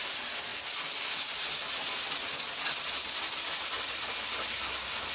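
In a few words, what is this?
sandpaper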